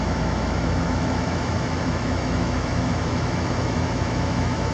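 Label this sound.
rain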